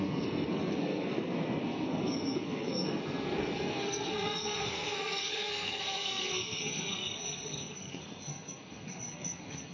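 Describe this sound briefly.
Indian Railways passenger coaches rolling slowly past along the platform with a steady rumble.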